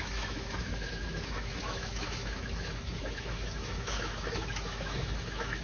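Garden hose spraying water onto a concrete kennel floor, a steady hiss of water.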